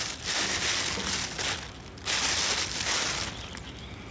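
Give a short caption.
A thin plastic bag crinkling in two long loud bursts.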